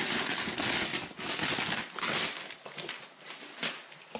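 Thin plastic packaging bag crinkling and rustling as a hydration bladder is handled and taken out of it. The rustling is busiest in the first two seconds or so and thins out to a few light rustles near the end.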